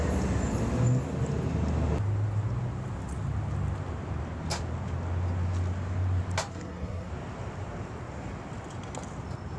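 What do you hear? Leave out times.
A road vehicle passing.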